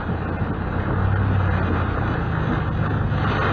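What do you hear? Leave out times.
Car interior while driving through rain.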